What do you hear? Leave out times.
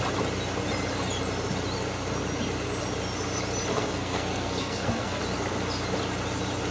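A steady low mechanical hum over a constant background hiss, with a few faint clicks.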